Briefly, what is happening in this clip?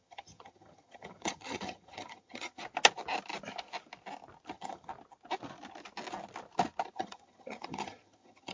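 Hands refitting the plastic parts of a Citroën DS instrument panel: irregular small clicks, taps and rustles of parts and fittings being handled.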